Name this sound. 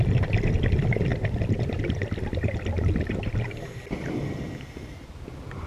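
scuba bubbles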